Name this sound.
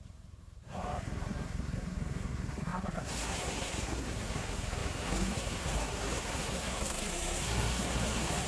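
tractor engine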